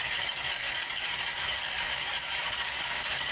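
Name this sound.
metal lathe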